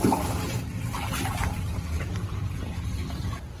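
Garden hose running into an empty concrete spa basin, water splashing and trickling as the hot tub begins to fill. The sound cuts off shortly before the end.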